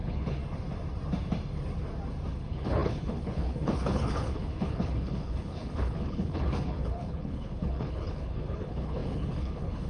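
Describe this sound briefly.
Inside a moving DR1AM diesel multiple unit: the steady low rumble of the diesel and the wheels running on the rails.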